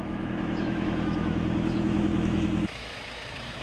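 A vehicle engine running steadily at idle, which cuts off abruptly about three seconds in, leaving a quieter background of outdoor noise.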